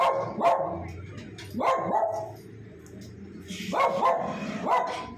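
A dog barking repeatedly, about seven barks, most of them in quick pairs.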